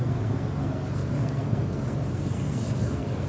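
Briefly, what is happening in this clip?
A steady low hum, with soft scraping and sizzling as a wooden spatula stirs a tomato-and-pea masala in a non-stick kadhai.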